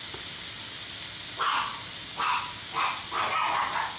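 A dog barks four times in quick succession, starting about one and a half seconds in, over a steady sizzling hiss from food cooking on a tabletop electric grill and hot pot.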